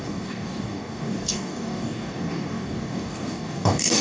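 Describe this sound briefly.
Tableware sounds from a meal: a few sharp clicks and clinks of a metal utensil against a plate.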